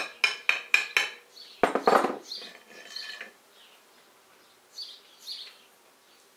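Quick light hammer taps on the metal lower cover of a U650 tractor's hydraulic distributor, about four a second, knocking it loose. About one and a half seconds in comes a single heavier knock that rings on, then a few faint metal clinks as the cover is lifted off.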